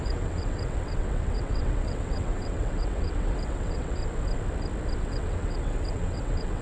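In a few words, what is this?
insect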